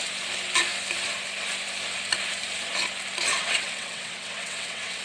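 Diced bottle gourd, onion and tomato sizzling in oil in a clay pot while a metal spoon stirs and tosses them. Scrapes and taps of the spoon against the pot stand out every second or so over a steady sizzle.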